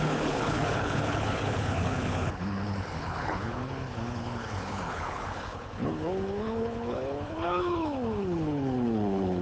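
Kawasaki ER-6f's parallel-twin engine with road and wind noise while riding. After a sudden cut the engine is quieter, then about five and a half seconds in its revs rise and fall away again over about three seconds as the bike pulls forward in slow traffic.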